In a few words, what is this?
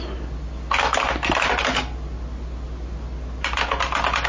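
keyboard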